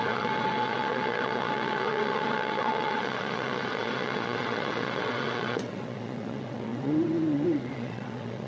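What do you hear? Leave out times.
Galaxy CB radio receiving: a dense hiss of static over a steady low hum.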